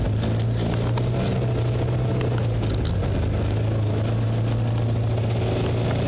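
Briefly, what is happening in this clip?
A Can-Am Commander side-by-side's V-twin engine running loud and steady as the machine drives along a dirt trail, with a few sharp clicks over it.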